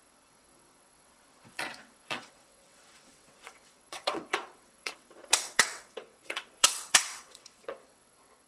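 Plastic snap-lock lid being fitted onto a glass food-storage container and its locking flaps snapped shut: a string of sharp plastic clicks and knocks, the loudest four coming in two pairs near the end.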